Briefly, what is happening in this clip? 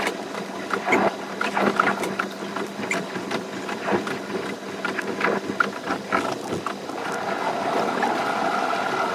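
Electric limited express train running: a dense, rapid clatter of wheels over the track over a steady hum.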